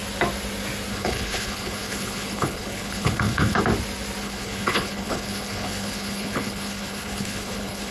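Wooden spatula knocking and scraping against a frying pan while stirring minced chicken and vegetables, over a low steady sizzle. Scattered single knocks, with a quick run of about six louder knocks around three and a half seconds in.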